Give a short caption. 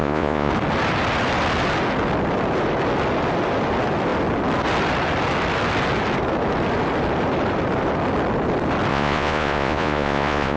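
Wind rushing over the microphone of a camera mounted on an RC plane in flight: a steady rumbling noise.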